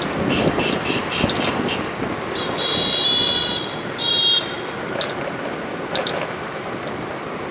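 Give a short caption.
Road traffic passing on a wet street, a steady rushing hiss with vehicles swelling past.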